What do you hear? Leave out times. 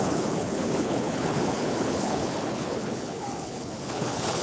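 Pacific Ocean surf breaking on a sandy beach.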